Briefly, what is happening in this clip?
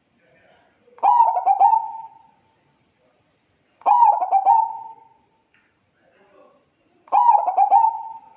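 Zebra dove (perkutut) cooing.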